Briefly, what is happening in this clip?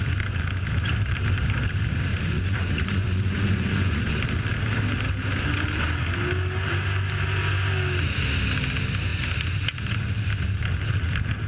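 Dirt-track race truck's engine running hard at racing speed.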